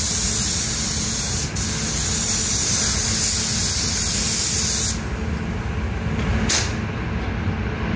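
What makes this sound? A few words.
spray gun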